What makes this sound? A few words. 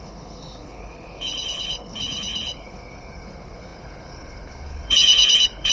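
telephone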